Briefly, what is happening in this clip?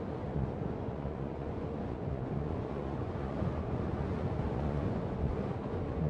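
Wind rushing over an action camera's microphone while riding an electric unicycle at speed, steady throughout, with a faint steady whine underneath.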